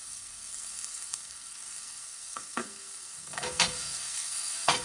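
Sliced mushrooms frying in a skillet with a steady sizzle, broken by a few short knocks and scrapes as the pan is tossed, the loudest a little under four seconds in and near the end.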